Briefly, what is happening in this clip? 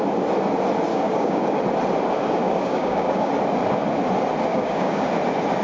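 Interior noise of a CTA Blue Line rapid-transit car running at steady speed: wheels on the rails and undercar equipment, an even, unbroken noise.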